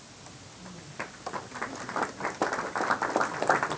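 Audience applause starting about a second in, growing from a few scattered claps into steady, dense clapping.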